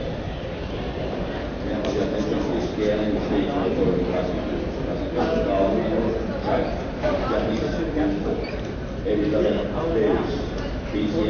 neoscenes: Vancouver airport waiting hall
BC, Canada, 4 February 2007